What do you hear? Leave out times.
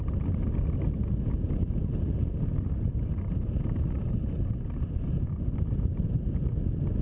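Airflow rushing over the microphone of a camera on a hang glider in flight.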